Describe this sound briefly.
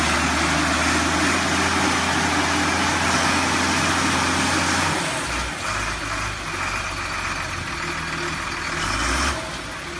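Wheel loader's diesel engine running, pulling harder for stretches and easing in between.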